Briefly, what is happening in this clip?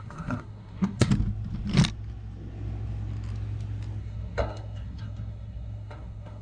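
Hand rivet squeezer and tool handling on the aluminium stabilizer skin.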